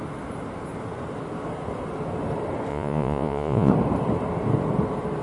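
Jet engine noise from a Boeing 777-200ER airliner as it lands and rolls down the runway: a steady, distant low rumble that swells about three and a half seconds in.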